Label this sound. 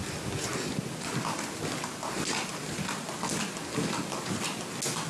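footsteps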